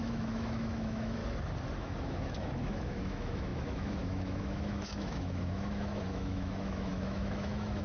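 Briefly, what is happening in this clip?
All-terrain vehicle engine running steadily under way, its note holding with only small shifts in speed.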